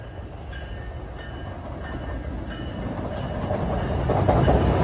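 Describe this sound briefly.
A train passing.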